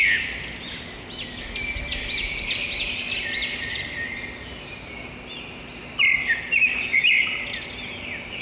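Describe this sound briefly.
Small birds chirping, many short quick notes coming in busy bursts.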